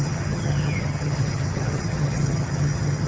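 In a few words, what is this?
animal chirps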